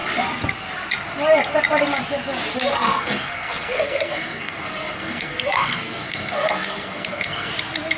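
Sharp metallic clicks and clinks from a brass padlock and its small brass key being handled, with the key set down on a concrete floor. The loudest is a ringing clink about two and a half seconds in, and a quick run of clicks comes near the end.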